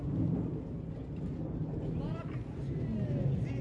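Low rumbling handling noise as the phone brushes against hanging clothes, with people talking faintly in the background.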